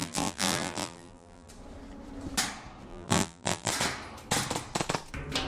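Airsoft gunfire: sharp cracks and short bursts coming at irregular intervals, the loudest near the start and around the middle.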